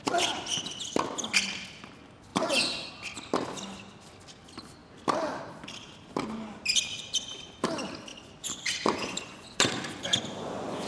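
Tennis ball struck by rackets and bouncing on a hard court during a rally, a string of sharp pops roughly a second apart echoing in the arena, with short shoe squeaks between them.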